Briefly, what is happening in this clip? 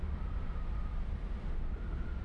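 Volvo B8R coach driving at speed: a loud, steady, deep rumble of diesel engine and road noise, with a faint wavering tone above it and an occasional knock.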